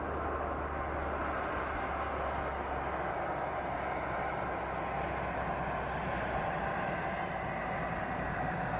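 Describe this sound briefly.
East Midlands Trains HST with Class 43 diesel power cars passing: a steady drone of the power car and running noise.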